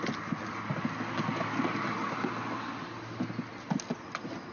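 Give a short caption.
Goats' hooves knocking and clattering on a plywood board as they jostle on it: irregular sharp knocks throughout.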